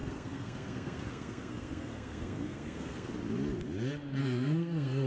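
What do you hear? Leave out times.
Fast mountain river rushing over rocks.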